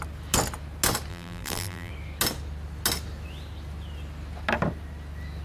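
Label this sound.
metal bar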